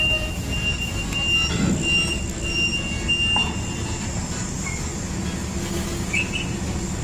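Street traffic noise: a steady low rumble of vehicles, with a thin high squeal that comes and goes in the first few seconds.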